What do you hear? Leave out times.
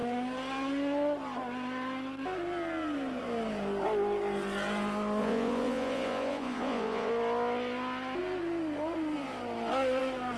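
Single-seater racing car engine at full throttle on a hill climb, its revs climbing and dropping sharply at each gear change. It eases off into bends and picks up again, over and over.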